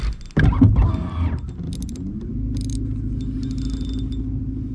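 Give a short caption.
A fishing reel's drag buzzing in short bursts.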